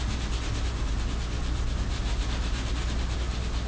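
Pencil shading on paper: a rapid, even run of short back-and-forth scratching strokes as the graphite is rubbed in to tone a car sketch.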